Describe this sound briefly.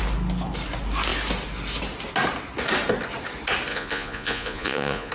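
Irregular small clicks and taps of hard plastic being handled: hands working at a motorcycle's clear headlight guard and front fairing.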